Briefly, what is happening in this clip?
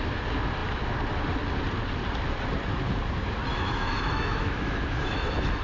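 Wind rushing over the microphone of a moving electric scooter.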